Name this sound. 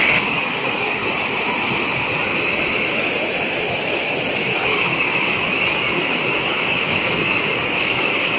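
waterfall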